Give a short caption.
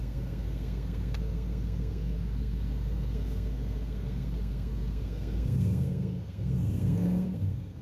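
A car engine running at idle with a steady low rumble that shifts in pitch and level a couple of times.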